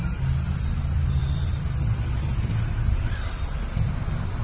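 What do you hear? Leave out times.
Steady high-pitched chorus of insects.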